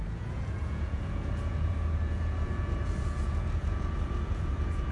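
Boat engine running above idle, a steady low rumble with a faint whine whose pitch rises over the first couple of seconds as the revs come up.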